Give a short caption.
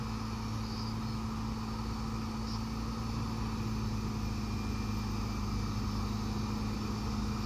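CAT D7R crawler dozer's diesel engine running steadily while the dozer pushes a blade-load of soil, growing gradually louder as it comes closer.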